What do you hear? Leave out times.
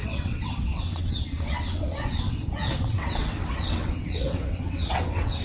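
Birds chirping.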